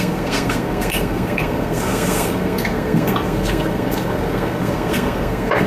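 Eating sounds of someone eating dakbokkeumtang (braised spicy chicken with rice cake): faint wet chewing and scattered small mouth or utensil clicks, with one sharper click about five and a half seconds in.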